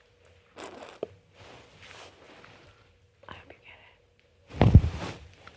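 Indistinct low vocal sounds and soft rustling in a small room, with a louder deep bump or rustle about four and a half seconds in, over a faint steady hum.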